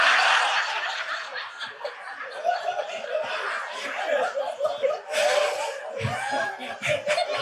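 A congregation laughing together at a joke, loudest at the start and slowly dying down.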